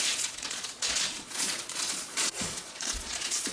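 Wooden rolling pin rolled back and forth over dough between two sheets of baking paper, the paper crinkling and rustling with each stroke, about once a second.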